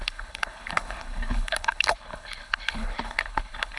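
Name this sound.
water splashing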